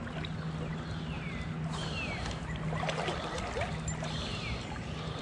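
Shallow, clear creek running over a stony bed: a steady wash of flowing water, with a low steady hum under it and a few short high whistles that fall in pitch.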